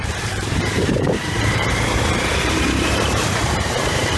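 Road noise from riding a motorcycle through wet traffic: a steady low rumble of engine and tyres with a hiss over it. The sound fades in at the start and swells louder about a second in.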